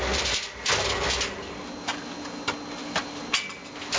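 Scattered metal knocks and clanks, about five over a few seconds, as a homemade welded steel forklift frame on small wheels is handled and rolled against the steel cage of a water tote, over a faint steady hum.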